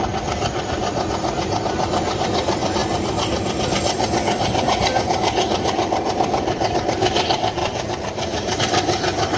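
Passenger train running at speed, heard from an open coach doorway: an Alco diesel locomotive's engine chugging with a fast, even beat over the steady rumble of the coach wheels on the track.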